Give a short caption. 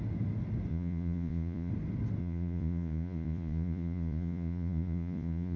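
Steady cabin noise inside a Boeing 737-800 descending through cloud: a low, even rush of airflow and jet-engine noise. A faint high whistle holds steady throughout.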